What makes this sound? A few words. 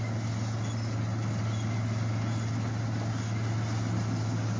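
combine harvester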